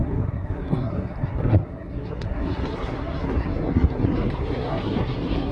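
Swollen River Thames near flood level rushing past in fast, turbulent water: a steady rushing noise. Two brief low thumps come about one and a half and three and a half seconds in.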